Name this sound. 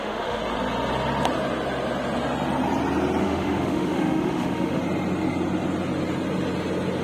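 diesel engine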